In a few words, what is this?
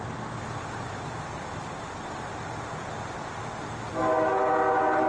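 train horn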